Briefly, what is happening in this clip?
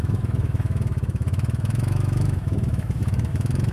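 Motorcycle engine running steadily at low speed, heard from the bike itself: a low drone with a fast, even putter.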